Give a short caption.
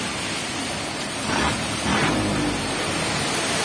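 Breaking surf and foaming water rushing around a boat's hull.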